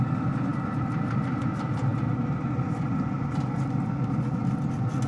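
Steady mechanical hum with several steady tones from the running smoker, with a few faint light scrapes as a raw meatloaf is slid off a metal pizza peel onto the grates.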